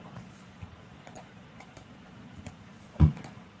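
Several faint, scattered clicks from operating a computer in a quiet room, with a slightly louder knock about three seconds in.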